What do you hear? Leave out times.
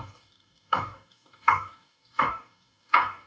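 Kitchen knife chopping carrots into sticks on a wooden cutting board.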